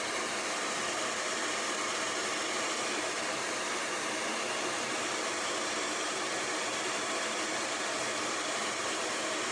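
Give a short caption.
Handheld hair dryer switched on and blowing steadily over wet hair.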